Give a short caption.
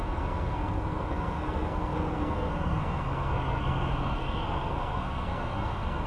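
A car driving on the interstate: a steady low rumble of road and tyre noise, with no sharp events.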